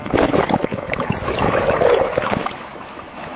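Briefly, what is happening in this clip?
Water splashing and sloshing right beside a kayak.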